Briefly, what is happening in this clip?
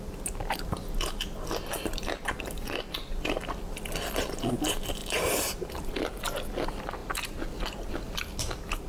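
Close-miked eating of a whole fish in chili sauce: biting and chewing with many small crunches and clicks, without a break.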